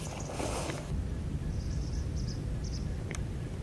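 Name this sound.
outdoor ambience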